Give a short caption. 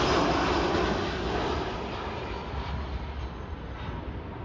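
Twin-engine Airbus jet airliner on landing approach flying past.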